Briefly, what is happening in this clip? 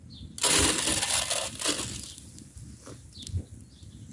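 A cloth rubbing a large aluminium tray in quick, even strokes. After a quieter stretch, rice grains are stirred and scraped around the tray with a cloth.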